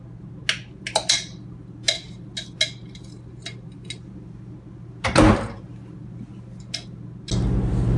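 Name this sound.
microwave oven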